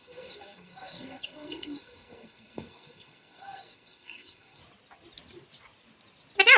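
Ringneck parakeet making faint soft chattering sounds, then one short loud squawk near the end.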